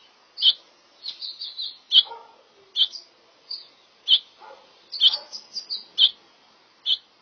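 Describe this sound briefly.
House finches chirping.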